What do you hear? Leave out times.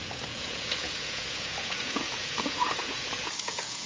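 Julienned potato, carrot and bean strips sizzling in hot oil in a saucepan with onions as they are tipped in and fried.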